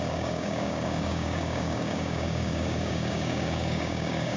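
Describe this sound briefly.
The two Wright R-2600 Cyclone twin-row radial engines of a B-25 Mitchell bomber running steadily on the ground, loud, with propellers turning.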